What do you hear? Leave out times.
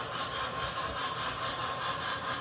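Model trains running on a layout's track: a steady whirring clatter of motors and wheels with a quick, even pulsing.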